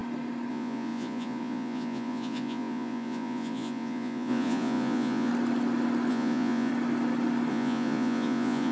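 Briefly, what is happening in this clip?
Scattered light metallic clicks and taps from hand tools (ratchet, socket and extension) at a spark plug well, over a steady low hum.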